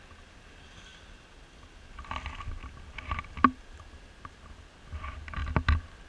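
A few sharp clicks and knocks over a low rumble: one about three seconds in, and two close together about five and a half seconds in.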